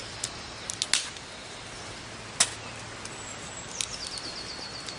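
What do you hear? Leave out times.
Knife blade cutting into a wooden stick: sharp, separate clicks and snaps as the blade bites the wood, about seven of them spread out and irregular.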